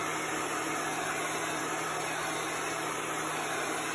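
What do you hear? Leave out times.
Handheld hot-air dryer blowing steadily to dry chalk paste on a wooden sign: a loud, even rush of air over a low motor hum.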